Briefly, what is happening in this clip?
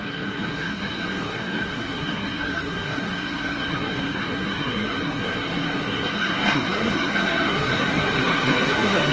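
Southeastern Class 395 high-speed electric train running along the line, with a steady whine over rumbling running noise.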